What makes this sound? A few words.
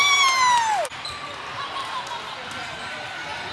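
shout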